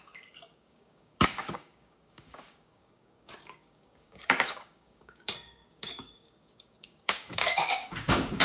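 Spoon and glass handling: a metal spoon knocks and clinks against a stemmed glass of orange juice as something is stirred in. There is a sharp knock about a second in, short ringing glass clinks in the middle, and a longer run of stirring and clinking near the end.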